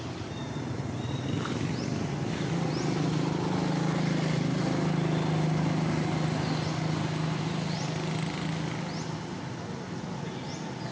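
A low engine hum swells to its loudest around the middle and fades again, like a motor vehicle passing at a distance, with faint short bird chirps now and then.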